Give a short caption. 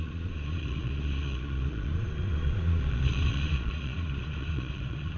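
Motorcycle riding at speed: steady engine drone and rush of wind.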